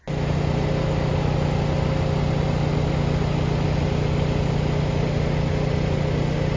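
Engine-driven generator at the well running steadily at constant speed with a loud, even hum, powering the well pump. It starts suddenly a moment in.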